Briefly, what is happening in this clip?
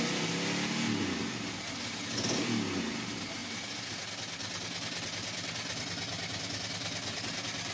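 Ducati Monster M900 ie's air-cooled V-twin engine running and revved in repeated throttle blips, each rising and falling in pitch, with an uneven, loud misfire. The owner finds it happens when the bike is cold and wet and suspects the wiring loom to the headlight.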